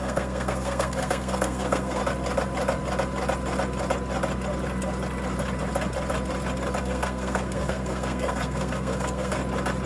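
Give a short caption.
Mini-tractor engine running steadily, powering a hydraulic motor that turns a 200 mm earth auger boring into the soil.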